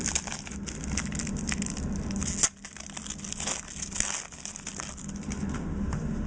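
A trading-card pack's wrapper crinkling and tearing as it is opened by hand. It is a dense run of crackles, with one sharper crack a little under two and a half seconds in.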